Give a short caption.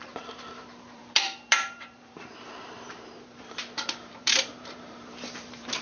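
Hand ratchet running bolts down on an engine's oil pump and sump baffle.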